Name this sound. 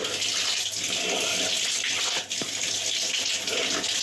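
shower water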